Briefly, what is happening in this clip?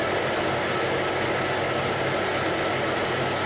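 Geared-head metal lathe running steadily, its headstock gearing giving a constant whine over an even mechanical hum.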